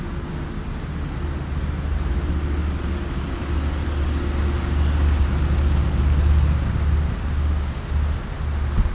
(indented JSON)
{
  "title": "Hancock, MD, USA - Sideling Hill Information Center",
  "date": "2012-08-17 17:17:00",
  "description": "Sideling Hill Information Center\nTraveling west on a foggy day",
  "latitude": "39.72",
  "longitude": "-78.28",
  "altitude": "374",
  "timezone": "America/New_York"
}